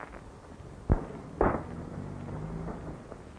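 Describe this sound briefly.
Gunshots.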